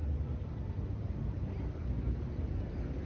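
Steady low rumble of road traffic outdoors, with no single event standing out.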